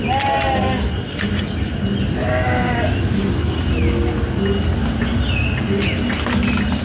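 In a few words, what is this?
animal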